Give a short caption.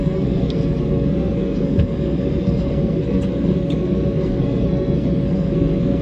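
Cabin noise of an Embraer E190's GE CF34 turbofan engines running at idle.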